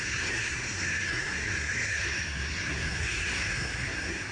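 Racing jet ski's engine running steadily at speed, with the rush of water and spray close to the onboard microphone.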